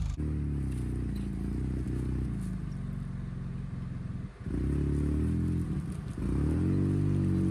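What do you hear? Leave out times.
Polaris RZR 800 side-by-side's twin-cylinder engine running again after a head gasket replacement, revving up and down as it is driven closer and growing louder.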